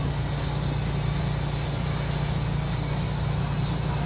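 Steady low machine hum with a hiss over it, unchanging throughout.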